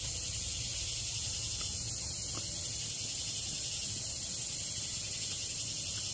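Steady high-pitched hiss like an insect chorus, over a faint low rumble, starting abruptly just after the start and holding even throughout.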